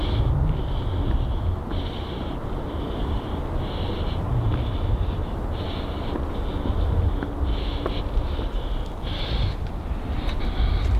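Wind rumbling on the microphone, with footsteps crunching on the railway's gravel ballast about once a second.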